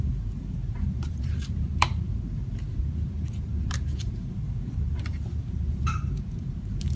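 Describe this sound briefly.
Paper cover being folded and pressed over binder's board by hand.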